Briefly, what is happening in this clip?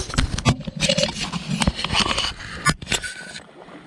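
Handling noise from a chest-mounted camera being clipped into its harness.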